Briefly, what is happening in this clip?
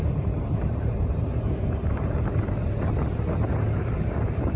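Steady low rumble of a container crane's machinery, heard from inside the operator's cab while the empty spreader is moved.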